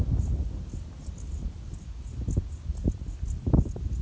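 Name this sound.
cricket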